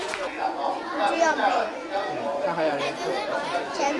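Chatter of many children's voices talking over one another, heard with a large-room sound.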